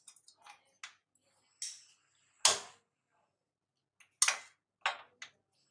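Stove being switched on: three loud clicks about two seconds apart, with fainter ticks between.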